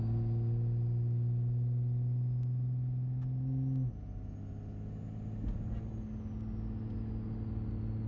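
Dodge Ram's 5.9 Cummins inline-six turbodiesel pulling under load, heard from inside the cab: a steady deep drone that drops suddenly in level about three and a half seconds in as the transmission is shifted. A faint high whistle rises and then falls over it.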